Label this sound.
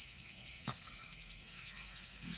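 cricket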